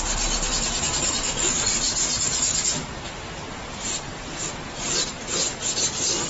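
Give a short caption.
Charcoal stick scratching across drawing paper in long runs of rapid shading strokes.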